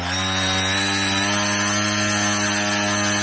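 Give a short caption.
Gasoline paramotor engine and propeller running on the ground.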